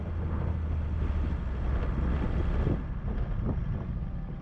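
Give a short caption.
Diesel Toyota Land Cruiser HDJ100 engine droning steadily as the 4x4 drives along a rough dirt track. Wind buffets the outside microphone, and faint knocks come from the uneven ground.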